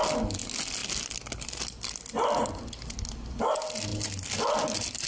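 Clear plastic bag crinkling as hands handle the sealed USB charging cable inside it. Five short, loud bark-like sounds stand out over the crinkling.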